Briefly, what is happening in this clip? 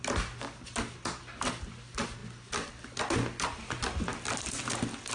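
Glitter slime made from clear glue being poked and pressed with fingertips.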